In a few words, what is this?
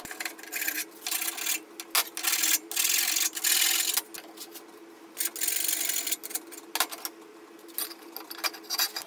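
metalworking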